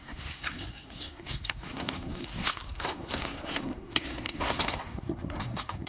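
Wood fire crackling, with irregular sharp snaps and pops from burning sticks and twigs; one louder snap about two seconds in.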